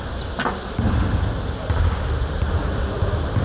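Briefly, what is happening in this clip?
Basketball bouncing on a hardwood gym floor, a handful of irregular thuds, with a few short high squeaks of sneakers on the court.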